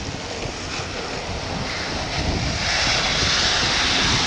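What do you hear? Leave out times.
Steady rushing of wind and wet-road noise on a bicycle ride in the rain.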